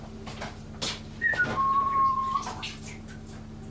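A short whistle: two quick higher notes stepping down into a lower note held for under a second, with a few faint knocks around it.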